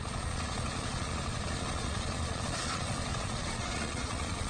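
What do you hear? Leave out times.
12 hp power tiller's single-cylinder diesel engine running steadily as it pulls the tilling implement through wet rice-field mud.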